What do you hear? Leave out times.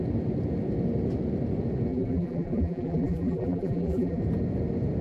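Jet airliner cabin noise while taxiing, heard from a window seat: a steady low rumble of the engines and rolling with a hum that wavers slightly in pitch.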